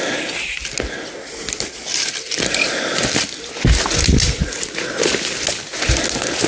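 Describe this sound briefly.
Footsteps through dry brash and dead twigs on a conifer forest floor, with twigs crackling and snapping underfoot at an uneven pace.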